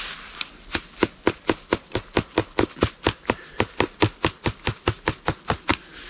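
Rapid, evenly spaced clicking, about four to five sharp clicks a second for some five seconds, from hand work at a tarp corner's fittings.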